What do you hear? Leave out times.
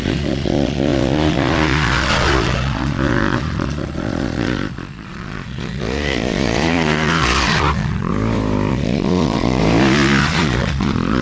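Off-road dirt bike engines revving hard as several bikes ride past one after another on a dirt trail, the engine note rising and falling with throttle and gear changes.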